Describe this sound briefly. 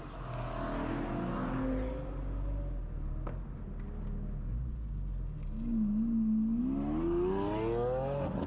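Sports car engines accelerating hard, in several rising and falling sweeps of engine pitch.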